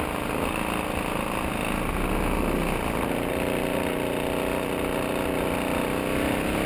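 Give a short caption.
VeloSoleX moped's small two-stroke engine, which drives the front tyre through a friction roller, running under way.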